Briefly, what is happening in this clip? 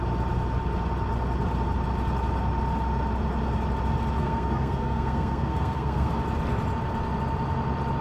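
Leyland O.680 six-cylinder diesel engine of a Leyland Atlantean AN68 double-decker bus running under way, heard from inside the bus, with a steady high whine over the engine note.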